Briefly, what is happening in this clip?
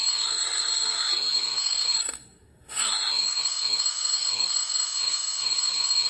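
Cordless drill spinning a red Scotch-Brite abrasive in the accumulator piston bores of a Toyota A340 transmission case, putting a crosshatch in them for the oil to hold on the rubber O-ring seals.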